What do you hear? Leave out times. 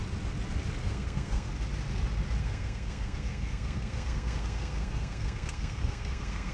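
Steady noise inside a car driving in heavy rain: tyres on the wet road and rain on the body and windscreen, with a deep low rumble.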